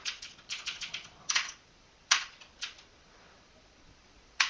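Computer keyboard typing: a quick run of keystrokes for about the first two seconds, then a few single key presses spaced out.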